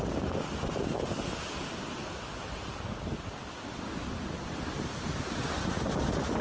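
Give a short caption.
Heavy ocean surf breaking and washing through churning whitewater, with wind buffeting the microphone.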